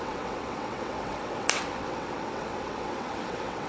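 A plastic sculpting tool set down on the wooden tabletop with a single sharp click a little under halfway through, over a steady faint room hum.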